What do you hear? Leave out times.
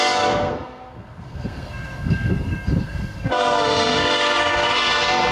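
Horn of a CN ES44DC diesel locomotive sounding for a grade crossing.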